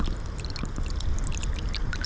Utena, Lithuania, evening at pipe
6 December 2015